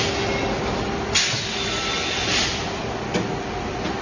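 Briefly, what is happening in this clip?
Automated PVC oxygen-bag making machine running, with a steady hum and a constant low tone.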